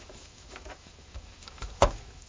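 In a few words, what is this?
cordless drill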